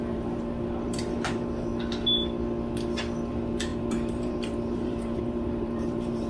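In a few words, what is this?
cutlery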